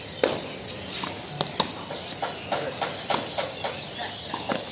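Tennis rally on a hard court: sharp pops of the ball off the rackets and the court surface, the loudest about half a second in and another near two seconds, then a run of quick steps and shoe scuffs, about three a second, as a player moves to the ball.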